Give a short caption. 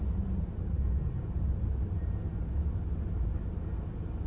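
Steady low rumble of a moving bus, engine and road noise heard from inside the passenger cabin.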